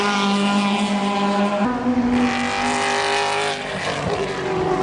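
Le Mans endurance race car's engine at high revs on the circuit, its pitch stepping up sharply about two seconds in.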